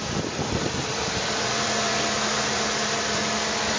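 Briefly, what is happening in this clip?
2005 Ford Escape's 2.3-litre four-cylinder engine idling steadily, heard up close in the open engine bay.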